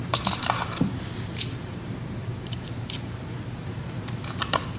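Small sharp clicks and taps of hand tools and small parts while an Amazon Echo Spot is being taken apart. The clicks are irregular, bunched in the first second and again near the end, over a steady low hum.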